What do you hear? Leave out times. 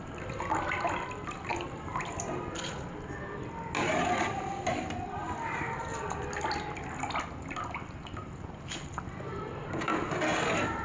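Pot of water and vegetables for pulao bubbling on the boil.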